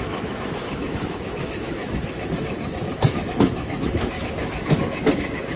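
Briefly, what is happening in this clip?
Passenger train running on the rails, heard from on board.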